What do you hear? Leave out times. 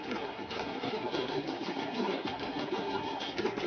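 Benchtop drill press running steadily, its bit boring a clearance hole down through a small wooden block.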